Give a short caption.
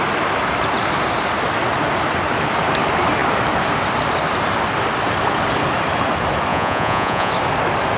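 Steady, even rushing of the fast-flowing Aare river.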